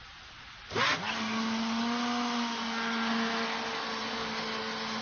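Electric blender motor switching on about half a second in, spinning up quickly and then running at a steady high speed, whipping eggs for a cake batter in the blender jug.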